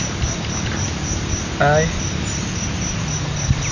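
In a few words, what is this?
insect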